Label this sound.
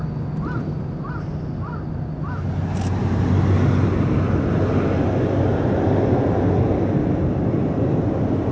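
tugboat engine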